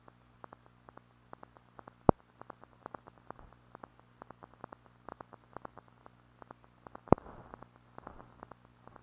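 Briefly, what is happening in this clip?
Surface crackle of an old silent film transfer.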